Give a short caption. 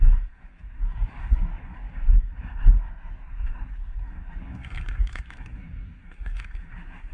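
Wind gusting on the camera microphone, with choppy water washing against the bulkhead.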